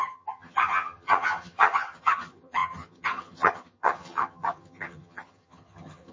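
Dog barking and yipping in a rapid string of short, high calls, about two or three a second, tapering off near the end.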